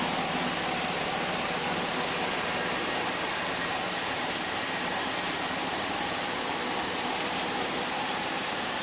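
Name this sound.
wood chipper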